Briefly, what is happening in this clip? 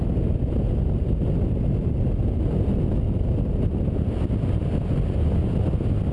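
Steady rush of wind on the camera microphone mixed with the drone of a KTM 990's V-twin engine at a constant cruising speed.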